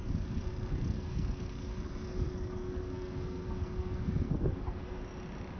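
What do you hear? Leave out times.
Steady low rumble of wind on the microphone and water lapping against a small aluminium boat, with a faint steady hum through most of it.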